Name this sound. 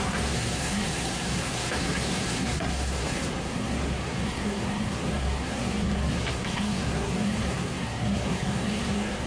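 frying egg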